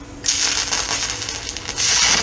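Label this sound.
welding arc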